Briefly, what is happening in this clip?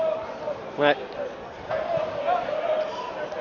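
Live pitch-side sound of a football match with few spectators: the thud of the ball being kicked and players' distant calls across the pitch.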